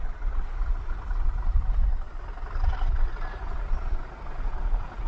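Distant diesel locomotive running as it approaches along the line: a low, uneven rumble under a steady mid-pitched hum.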